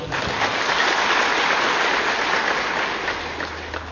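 A large audience applauding in a big hall. The clapping swells up just after the start, holds, and dies away near the end.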